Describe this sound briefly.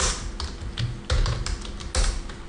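Typing on a computer keyboard: irregular key clicks.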